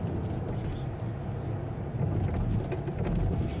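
Volkswagen car driving along, heard from inside the cabin: a steady low rumble of engine and road noise.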